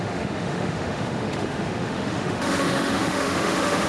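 Heavy road-works machinery running: an engine rumble, changing about two and a half seconds in to a closer, steady drone with a hiss from the diesel engines of an asphalt paver and a dump truck.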